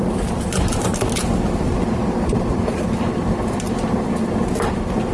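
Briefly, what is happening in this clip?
Chef's knife cutting broccoli into florets on a plastic cutting board: a few scattered sharp taps of the blade meeting the board.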